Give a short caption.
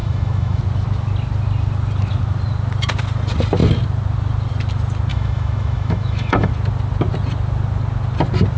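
Wooden perch rods knocking and clicking against the frame of a wooden chicken coop as they are fitted in by hand: several short, sharp knocks.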